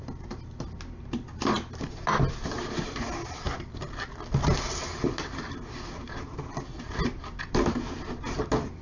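A white cardboard box being handled and opened: its lid slid off and the cardboard rustled, with a few sharp knocks and taps.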